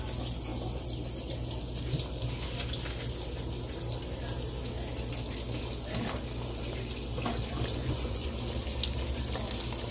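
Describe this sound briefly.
Biscuit-dough-wrapped Oreos deep-frying in hot canola oil: a steady sizzle full of fine crackling pops.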